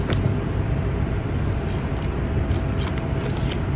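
Steady low background rumble with a faint steady hum and a few light clicks.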